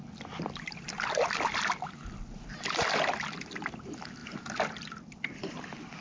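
A small fish splashing at the surface beside a kayak as it is reeled up and lifted out of the sea, two louder splashes about a second apart, then a few sharp clicks.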